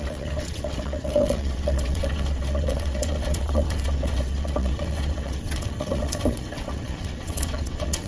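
Cat lapping from a thin stream of kitchen faucet water, small irregular tongue clicks over the faint steady trickle of the water into the sink.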